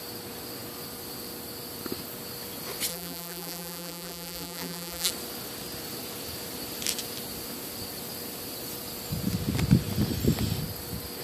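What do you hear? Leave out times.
Steady high-pitched chirring of crickets, with a few faint sharp clicks as tarot cards are laid down on a blanket.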